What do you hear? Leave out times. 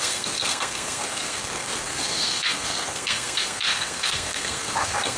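Three-week-old Appenzeller Mountain Dog puppies suckling at their mother: scattered short, quiet smacking clicks.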